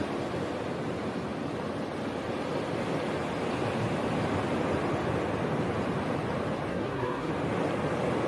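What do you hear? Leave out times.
Steady rushing roar of ocean surf.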